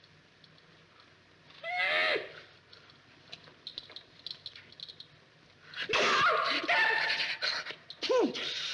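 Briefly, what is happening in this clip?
A man's wordless comic yelps and cries in short, separate outbursts with pitch swooping up and down.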